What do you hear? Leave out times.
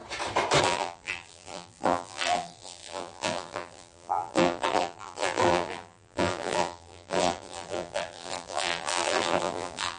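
Cardboard toy box being opened and handled: irregular crinkles, scrapes and knocks of the packaging.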